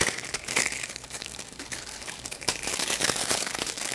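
A dry, dead branch crunched and snapped in the hand close to a microphone: a dense run of brittle crackling and small snaps. Its crunchiness is the sign of wood long dead and dried out.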